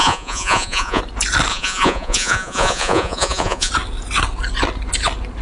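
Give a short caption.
Packed white shaved ice being bitten and chewed.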